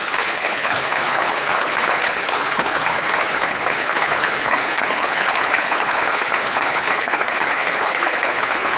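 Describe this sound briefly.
Audience applauding.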